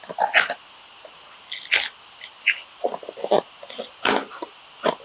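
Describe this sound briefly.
Utility knife slicing through chrome-tanned leather, trimming excess off an upholstered seat: a run of short, irregular crunching cuts.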